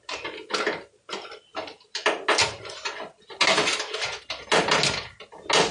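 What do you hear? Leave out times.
Irregular clicks, knocks and scrapes of hands handling cables and parts inside a sheet-metal PC case.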